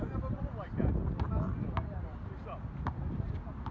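Wind buffeting the microphone, with players' voices calling out and a basketball bouncing a few times on the hard court surface.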